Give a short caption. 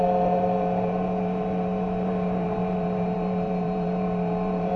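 Xtool KNC91 key cutting machine running, its spindle giving a steady whine as it cuts a Suzuki car key.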